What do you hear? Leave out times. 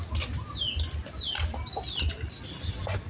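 A bird chirping over and over, each chirp short and falling in pitch, over a faint steady high insect drone.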